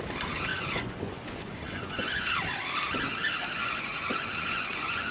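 Penn Surfblaster 8000 fixed-spool reel being wound in, a whirring whine that starts briefly about half a second in, then runs steadily from about two seconds in, dipping in pitch once, with light knocks of the tackle underneath.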